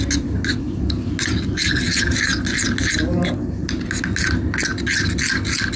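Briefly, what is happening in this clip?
Metal spoon scraping and stirring against the sides of a steel tumbler, working a thick glue, paint and detergent mixture into slime.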